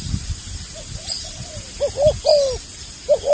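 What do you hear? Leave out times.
Male spotted dove cooing.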